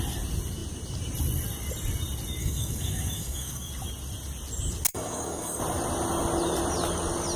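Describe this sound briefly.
Pond-side outdoor ambience: a steady faint background hiss with insects buzzing high and a few faint bird chirps.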